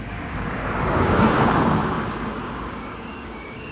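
A car drives past over the level crossing, its tyre and engine noise swelling and fading over about two seconds. About three seconds in, the crossing's two-tone warning alarm starts, alternating between a lower and a higher pitch: the start of the closure sequence, with the amber lights coming on.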